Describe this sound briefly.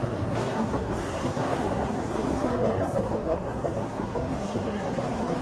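A double-stack intermodal freight train's container-laden well cars rolling steadily past close by. Their wheels make a continuous loud rumble, with occasional sharp clicks as they pass over the rail joints.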